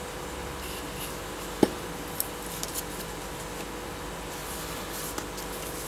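Handling noise from a steel wristwatch case and leather strap turned over in the fingers: one sharp click about two seconds in, then a few lighter clicks and soft rustles, over a steady low hum.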